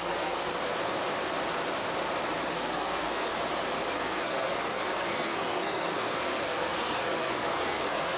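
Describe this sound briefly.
Aerosol spray-can production line machinery running: a loud, steady, even rushing noise with no distinct beats or knocks.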